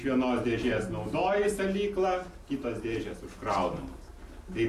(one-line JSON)
{"title": "Lithuania, Dusetos, talk about beer making", "date": "2011-05-16 15:30:00", "description": "Brewer R. Cizas speaks about bear making process", "latitude": "55.76", "longitude": "25.84", "altitude": "105", "timezone": "Europe/Vilnius"}